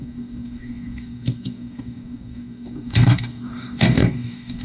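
Hand wire strippers and thin hookup wires being worked: a few light clicks, then several sharper clicks in the second half as the insulation is stripped and the tool is handled.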